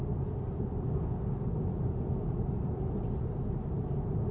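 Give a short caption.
Steady road and tyre noise heard from inside a Tesla electric car's cabin at highway speed, a low, even rumble with a few faint ticks and no engine note.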